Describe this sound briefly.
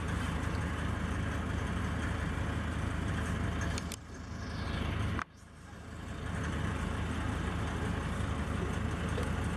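Heavy diesel engine idling steadily with a constant low hum.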